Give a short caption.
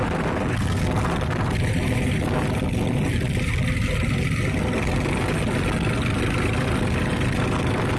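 Tractor engine running steadily while the tractor drives, heard loud and close from the driver's seat.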